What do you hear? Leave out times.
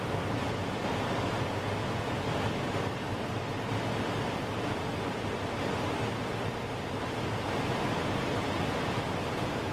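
Rimac Nevera's four electric motors whining under full throttle.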